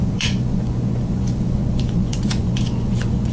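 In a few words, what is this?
screwdriver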